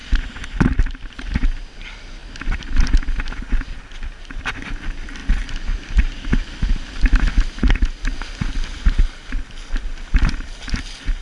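Wind buffeting an action camera's microphone over the wash of surf, with irregular thumps and splashes from wading through the shallows of a beach.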